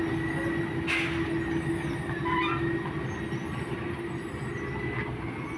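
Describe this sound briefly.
Heavy truck engine labouring at low revs while a loaded semi-trailer climbs a tight hairpin, its pitch slowly rising and falling, with a high whine gliding above it and a few sharp clicks.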